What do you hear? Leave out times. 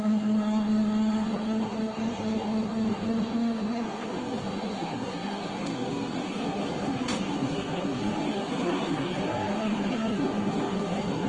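Cabin noise of a Bombardier CRJ-200 regional jet taxiing: a steady hum from its engines and air conditioning.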